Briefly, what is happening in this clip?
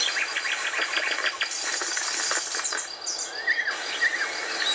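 Chorus of several songbirds singing and chirping together, many short high calls overlapping.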